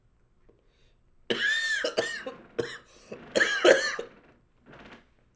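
A person coughing, several harsh coughs in a short fit starting about a second in, with a voiced, wheezy tone caught in some of them.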